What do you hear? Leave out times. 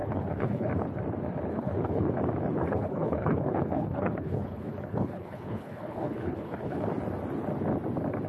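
Wind rushing over the microphone of a camera mounted on a moving car.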